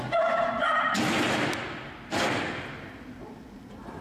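A brief pitched call, then two loud thuds about a second apart, each followed by a short echo in a large hall.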